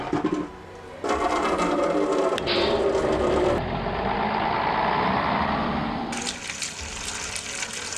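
Water running from a tap into a plastic bucket and spilling over the brim, a steady rushing that starts about a second in after a few clatters of the bucket being set down. The rush turns duller for a couple of seconds in the middle, then comes back bright.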